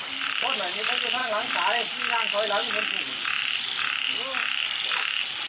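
Frogs calling in a chorus after heavy rain: a pulsing croak repeating about twice a second, with wavering calls over it from about half a second in. It cuts off suddenly near the end.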